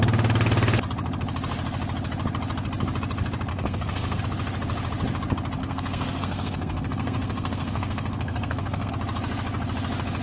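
Small fishing boat's engine running steadily with a rapid knocking beat, dropping in level about half a second in and cutting off briefly just before the end.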